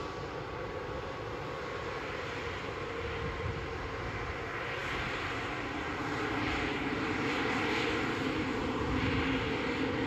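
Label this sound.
jet engine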